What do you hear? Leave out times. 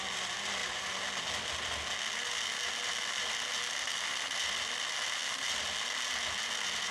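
Small bullet-style personal blender running loud and steady, its motor working through frozen bananas, milk and walnuts as they blend into a thick banana ice cream.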